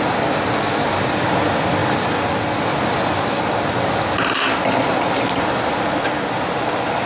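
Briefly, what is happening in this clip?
Coloured pencil rubbing and scratching on paper in shading strokes, over a steady hiss.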